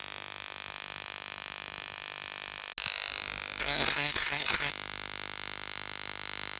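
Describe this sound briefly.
Beru spark ignition coil from a combi boiler firing continuously, a rapid train of sparks jumping across the earthed electrode gap. It makes a steady, piercing, high-pitched buzz.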